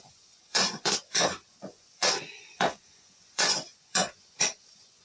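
Metal ladle clinking and knocking against a metal cooking pot as leafy greens are stirred: about ten short, sharp clinks at uneven intervals, stopping about a second before the end.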